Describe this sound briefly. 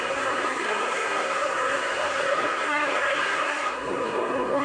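Iowa Interstate 6988, a Chinese-built QJ 2-10-2 steam locomotive, working a loaded freight train: a steady rhythmic exhaust beat over rail noise.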